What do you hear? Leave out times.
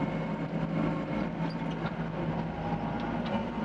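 Doosan DX55 mini excavator running steadily while it digs: its diesel engine hums, with scattered light knocks.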